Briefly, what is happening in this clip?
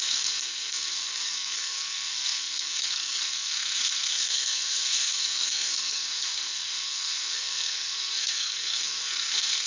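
K'nex fairground ride and roller coaster mechanisms running: a continuous dense clicking and rattling of plastic gears and chain, with now and then a louder click. Under it is a faint steady whine.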